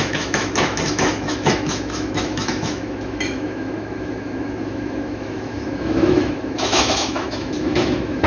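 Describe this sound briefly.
Metal utensil beating eggs and cream in a glass bowl.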